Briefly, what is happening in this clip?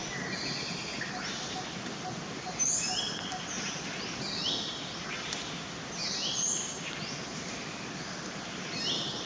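Birds chirping.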